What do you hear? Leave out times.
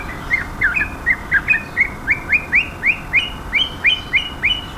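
Cucak ijo (greater green leafbird) singing in full voice.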